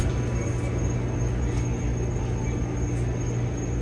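Steady low hum of background noise, with one soft bump just after the start.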